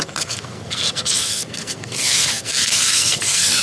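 Long carbon fishing pole being pushed out over the water, rubbing as it slides. A few light clicks at the start, then from about halfway through a rough rubbing sound that comes in repeated swells.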